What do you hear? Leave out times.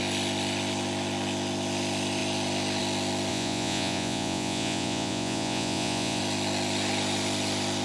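Hot-air rework gun blowing steadily onto a surface-mount IC to melt its solder for removal: an even fan hum with a rush of air that does not change.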